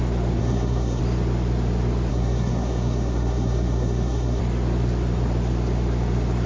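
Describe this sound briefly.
Steady low electrical-sounding hum with an even hiss: room tone picked up by a lapel microphone.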